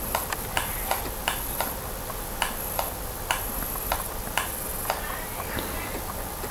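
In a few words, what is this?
computer mouse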